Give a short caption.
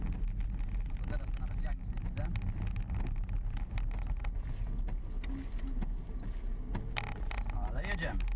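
Small car's engine and tyre noise heard from inside the cabin while driving, a steady low drone.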